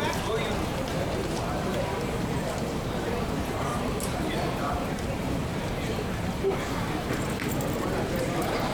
Newark Airport, USA - Newark Airport
airport terminal Newark
NJ, USA, November 2008